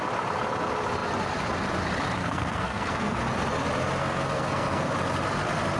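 Engine of a tracked rice transporter running steadily as the machine crawls across a ditch, its note shifting up slightly around three and a half seconds in.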